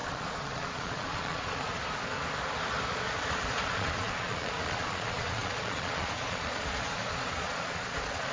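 Model railway trains running on the layout: a steady rumbling hiss of wheels on the track and small motors, a little louder in the middle.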